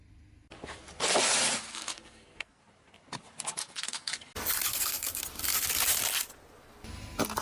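Car tyre rolling onto and crushing plastic objects, disposable lighters among them. A loud crunch comes about a second in, followed by a run of sharp cracks and snaps, then a noisy burst lasting over a second and another crunch near the end.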